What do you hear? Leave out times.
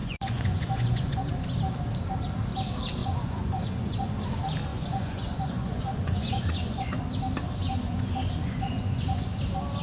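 Birds calling in the forest.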